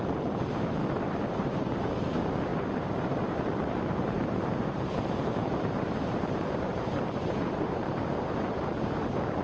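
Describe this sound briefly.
Surf breaking and washing onto a sandy beach, mixed with wind buffeting the microphone, making a loud, steady rushing roar.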